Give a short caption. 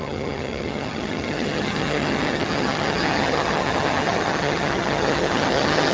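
Diesel passenger train pulling into the station platform, its low engine drone and rail rumble growing steadily louder as it approaches.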